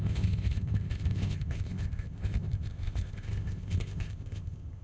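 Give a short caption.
Motor vehicle travelling on a road.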